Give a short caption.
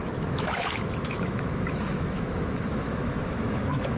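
Steady wash of wind and shallow water.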